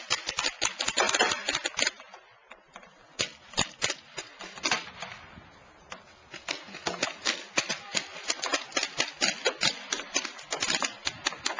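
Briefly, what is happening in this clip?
Paintball markers firing in rapid strings of sharp pops.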